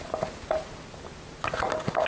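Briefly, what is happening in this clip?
Recording phone being handled and repositioned right at its microphone.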